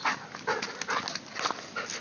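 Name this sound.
dog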